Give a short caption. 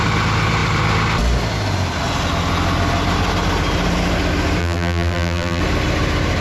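Tata LPT 2515 cargo truck's diesel engine idling steadily with a low, even hum.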